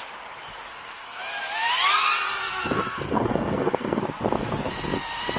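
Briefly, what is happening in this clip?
FPV quadcopter's brushless motors and propellers whining.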